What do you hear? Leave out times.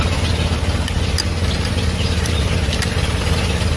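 A few faint light clicks of bamboo strips and a rubber band being handled, over a steady low background hum.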